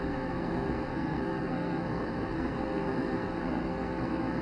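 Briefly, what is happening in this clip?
Steady electrical hum with several fixed tones over an even hiss.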